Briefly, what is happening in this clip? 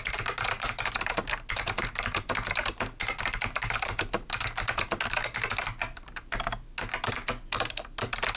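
Continuous typing on a Dell AT101 keyboard with Alps SKCM Black switches, click-modded by removing the retaining tabs of the tactile leaves. It makes a dense run of sharp key clicks, broken by a few brief pauses.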